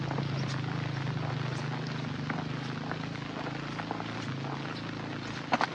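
Rain falling, with many scattered drip taps and two sharper taps near the end, over a steady low engine hum that slowly fades.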